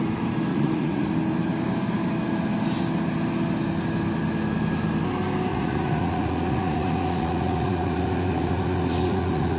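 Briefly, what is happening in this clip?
Heavy diesel truck engine running steadily, its pitch shifting slightly a few times.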